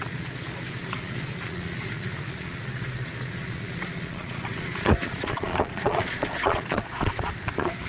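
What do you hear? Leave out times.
Fishing boat underway: the rush and hiss of water along the hull and spray over a steady engine hum.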